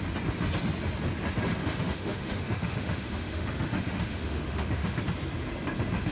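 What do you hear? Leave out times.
Loaded coal train's hopper cars rolling past close by: steady wheel-on-rail noise with a rapid run of clicks as the wheels cross rail joints.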